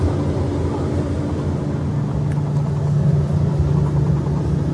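Steady low machinery drone with a constant pitched hum, swelling slightly about three and a half seconds in.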